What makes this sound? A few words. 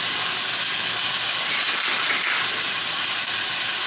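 frying food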